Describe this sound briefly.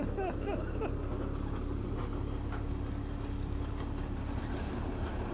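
Heavy diesel engine running steadily with a low, even hum.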